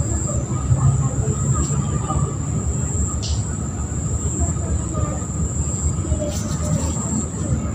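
Insects shrilling steadily on one unbroken high-pitched note, with a few faint clicks about three and a half and six and a half seconds in.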